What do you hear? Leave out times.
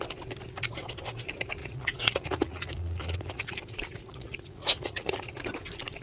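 Close-miked chewing and mouth sounds of a person eating curry, rice and chicken with the hands, with many small wet clicks and crackles as the fingers mix food and tear meat. A faint steady hum runs underneath.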